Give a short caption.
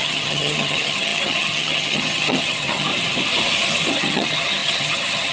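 Pork steaks sizzling steadily as they fry in oil in a pot, with a few light knocks from handling the pot and tongs.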